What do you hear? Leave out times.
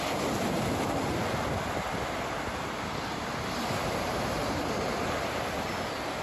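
Ocean surf breaking and washing up a sandy beach: a continuous rush that swells as each wave breaks.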